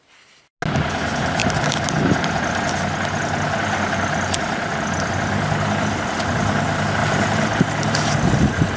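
Heavy off-highway logging truck's diesel engine running steadily as the loaded truck creeps forward, cutting in suddenly about half a second in. Wind buffets the microphone near the end.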